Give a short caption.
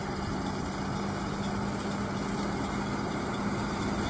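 Allis-Chalmers 7030 tractor's diesel engine running steadily under load while it pulls a John Deere 566 round baler picking up hay, with a constant low hum.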